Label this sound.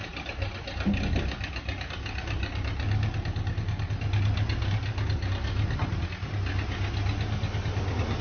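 truck engine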